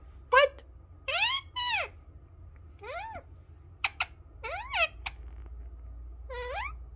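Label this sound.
parakeet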